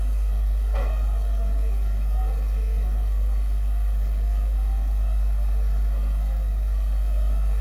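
Steady low hum with a faint hiss underneath; no other event stands out. It is the background of the broadcast audio during a gap between speakers.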